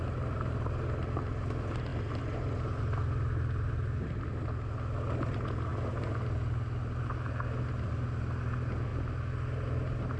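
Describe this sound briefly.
Honda Transalp XL650V's V-twin engine running at a steady pace while riding, a constant low drone with no clear revving or gear changes.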